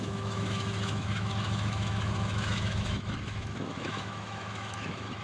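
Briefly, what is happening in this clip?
GE ES44AC diesel-electric locomotive's V12 engine running as the unit passes and moves away, a deep, steady drone.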